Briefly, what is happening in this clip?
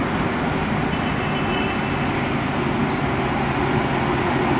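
Alstom Citadis 402 electric tram running past on its rails, a steady rumble of wheels on track with a faint whine from the drive.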